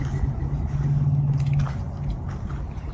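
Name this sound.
wind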